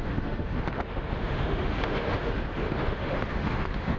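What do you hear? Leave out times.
Wind buffeting the camera microphone, with scattered clicks and knocks from a skater landing on and grinding along a metal handrail.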